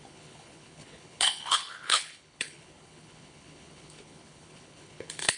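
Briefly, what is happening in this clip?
A plastic food container clicking several times as its lid is handled.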